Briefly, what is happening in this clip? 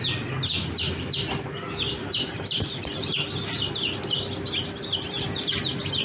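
A crowd of newly hatched chicks peeping nonstop.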